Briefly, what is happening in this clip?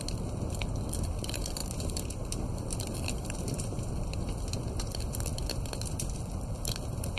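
Wood fire crackling: frequent irregular pops and snaps over a steady low rumble of flames.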